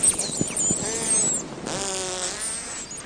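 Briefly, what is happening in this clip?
Dolphins vocalising: high whistles that rise and fall, some repeated in looping shapes, mixed with buzzy squawks and scattered clicks.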